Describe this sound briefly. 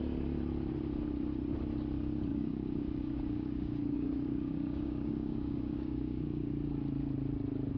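ATV (quad bike) engine running under steady throttle on a rough, rocky track.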